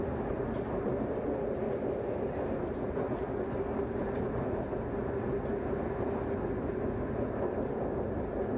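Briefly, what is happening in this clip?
Class 742 diesel-electric locomotive under way, heard from inside its cab: a steady engine drone mixed with running noise from the wheels, with faint clicks as they pass over rail joints.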